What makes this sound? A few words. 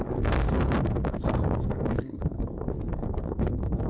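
wind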